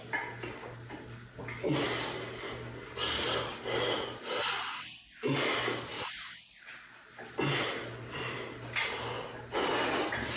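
A man breathing hard with the effort of a seated dumbbell shoulder press: a sharp, forceful exhale about every two seconds, one with each rep.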